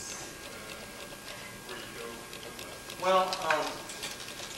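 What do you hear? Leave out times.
Speech only.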